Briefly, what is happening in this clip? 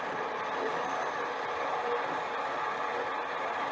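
Harbor Freight mini lathe running steadily, its motor and gear train whining, as the tool is fed by hand to take a roughing cut down the outside of the workpiece.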